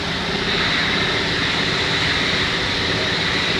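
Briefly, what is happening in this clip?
Steady machine hum holding several fixed tones.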